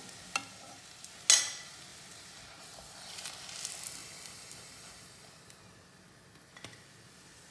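Shallow oil sizzling in a nonstick pan as fried stuffed nendran bananas are lifted out with a metal spoon. A sharp knock of the utensil comes about one and a half seconds in, with a few lighter clicks, and the sizzling fades toward the end.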